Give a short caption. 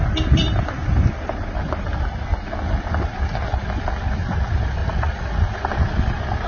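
Engines of a flatbed truck and a pickup towing a trailer running at low speed, a steady low rumble, with voices faint behind it.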